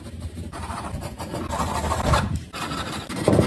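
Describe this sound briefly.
Graphite pencil scratching on drawing paper: dense, continuous hatching and shading strokes, with a few short breaks.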